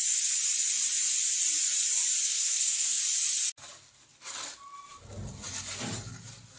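A loud, steady hiss that cuts off abruptly about three and a half seconds in, followed by quieter low rumbling and knocks.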